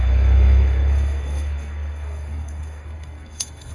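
A deep rumble, loudest in the first second and slowly fading, then a single sharp click near the end as a plastic side-release buckle on a strap snaps shut.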